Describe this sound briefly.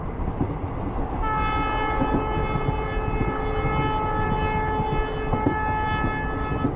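Diesel locomotive horn sounding two long blasts.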